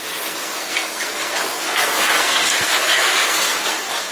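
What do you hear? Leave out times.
High-velocity pet force dryer blowing a steady rush of air through its hose nozzle into a wet curly coat, the hiss swelling and dipping as the nozzle is worked over the dog to blow water out of the undercoat.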